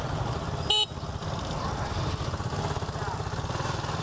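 Small motorcycle engine running at low speed in stop-and-go traffic, a steady low throbbing putter. About a second in, a vehicle horn gives one short beep.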